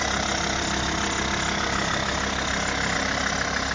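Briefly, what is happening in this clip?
SsangYong Rexton II's turbodiesel engine idling steadily with the bonnet open.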